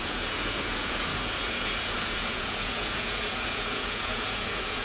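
Steady, even machine hiss with a low hum underneath, the running background of a gem-polishing workshop.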